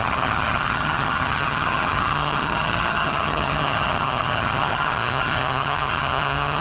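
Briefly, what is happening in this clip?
Two-stroke racing kart engine at racing speed, its pitch climbing steadily along the straights and dropping sharply as the driver lifts for corners, several times over.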